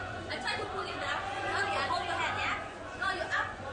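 Indistinct voices chattering in a large indoor hall, over a steady low hum.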